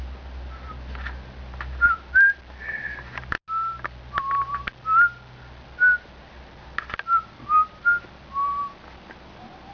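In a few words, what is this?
whistling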